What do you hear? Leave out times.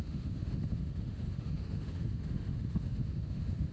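Wind buffeting a handlebar-mounted microphone on a moving Zero FX electric motorcycle, with the faint whine of its electric drive above the rumble.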